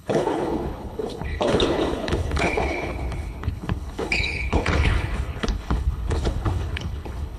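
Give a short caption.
Soft tennis rally.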